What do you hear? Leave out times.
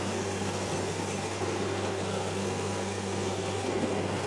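Truck-mounted water-well drilling rig running steadily with a low hum, while water gushes and splashes out of the borehole around the drill string.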